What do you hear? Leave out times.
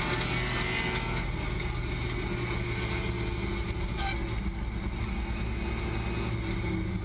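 Race car's engine heard from inside the cockpit at racing speed, its pitch sinking as the car slows for a corner.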